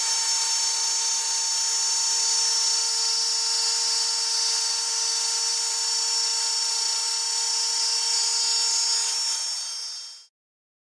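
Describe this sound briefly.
Wood router spindle on a homemade CNC machine cutting a groove in plywood, its motor whine wavering in pitch as the load changes.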